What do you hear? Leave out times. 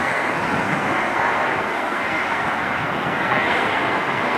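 Airbus A320 airliner on landing approach: a steady jet rush that grows louder as it nears.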